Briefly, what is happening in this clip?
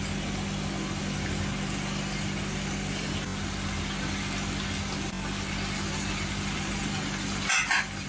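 Metal spatula stirring a curry in a metal kadai, knocking and clinking sharply against the pan now and then.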